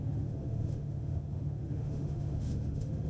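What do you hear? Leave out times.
Diesel engines of a Taiwan Railways DR3000 diesel multiple unit running under way, heard from inside the train as a steady low drone.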